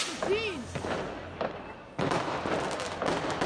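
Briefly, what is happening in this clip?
New Year's Eve fireworks going off.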